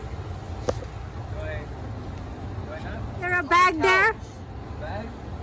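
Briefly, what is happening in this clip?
Steady low rumble of an idling car.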